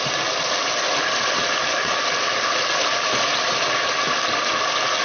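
Pork and ginger frying in oil in a pot, a steady sizzle, with a few faint clicks of a spoon stirring.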